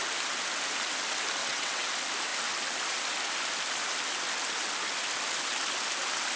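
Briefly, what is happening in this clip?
Creek water running over rocks in small rapids: a steady, even rush that does not change.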